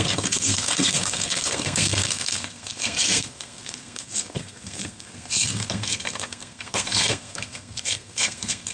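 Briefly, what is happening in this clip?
Kittens play-wrestling on blankets and bedding: irregular rustling, crinkling and scratching as they tumble and scrabble over the fabric.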